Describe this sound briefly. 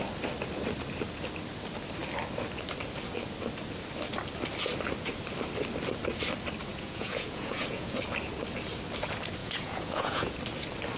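Close-up crunching and chewing of crispy chicharon bulaklak (deep-fried pork mesentery): many sharp, irregular crunches over steady chewing, with some loud bites.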